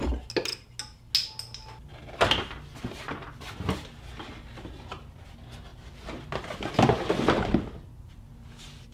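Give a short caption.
Plastic push-type trim fasteners being pried out with a trim removal tool.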